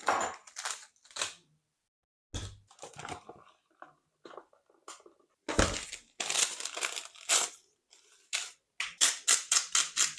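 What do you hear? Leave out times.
Paper flour bag rustling and crinkling as flour is poured into a ceramic bowl.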